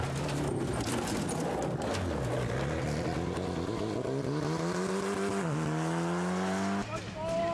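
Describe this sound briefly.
Rally cars at full race pace passing one after another, engines revving up and dropping back repeatedly through gear changes, in several short clips edited together, each ending in a sudden cut.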